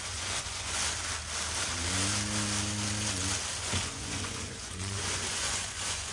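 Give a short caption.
Continuous rustling and handling noise close to the microphone.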